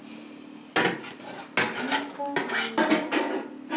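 Metal ladle and aluminium pot clinking and scraping against each other, a run of sharp knocks with brief metallic ringing, as cheese curd is handled into a draining cloth. A faint steady hum lies underneath.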